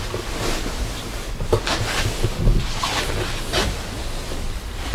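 Rustling of clothing and bags being handled, in short swishes with a few light knocks, over a steady low rumble.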